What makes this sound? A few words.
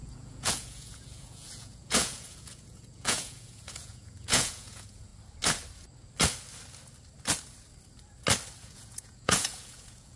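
impacts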